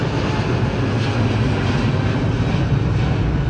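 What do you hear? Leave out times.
Jet engines of a KLM twin-engine airliner at takeoff power, a loud steady rumble as it climbs away overhead.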